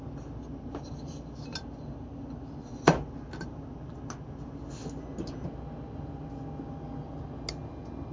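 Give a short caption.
Heat gun running with a steady fan hum while heat-forming a 3D-printed plastic air ram on a hub motor cover. Scattered light clinks and taps.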